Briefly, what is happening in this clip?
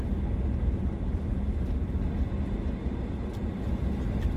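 Car driving slowly along a dirt road, heard from inside the cabin: a steady low rumble of engine and tyres on gravel, with a few faint ticks.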